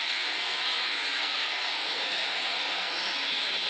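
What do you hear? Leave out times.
Steady rushing hiss of a steam-hauled passenger train on the move, heard from an open carriage window. It is even throughout, with no separate beats.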